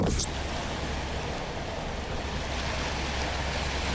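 A brief loud knock as a hand grabs the handheld camera, then a steady rushing hiss of wind and sea at a snowy shore.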